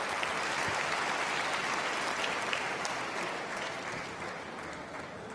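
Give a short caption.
Arena crowd applauding.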